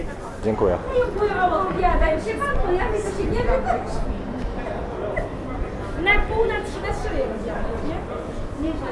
Hala Górniak, ul.Piotrkowska 317 Górna, Łódź, Polska - hall meat/hala mięsna
hall where meat is sold
18 October, ~11:00